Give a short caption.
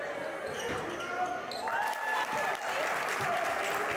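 Basketball bounces on a hardwood gym floor during live play, mixed with players' and spectators' voices calling out across the gym.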